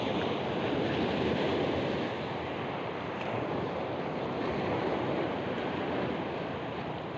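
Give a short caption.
Small ocean waves breaking and washing up a beach.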